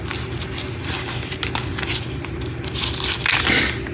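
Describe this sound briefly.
Clear plastic binder pouch crinkling as it is opened and handled, with paper bills rustling and scattered sharp clicks.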